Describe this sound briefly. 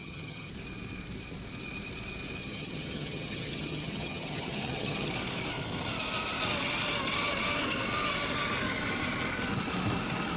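Gmade GS02F RC crawler's electric motor and gearbox whining, the pitch wavering with the throttle, over the crunch of tyres on pine needles and roots.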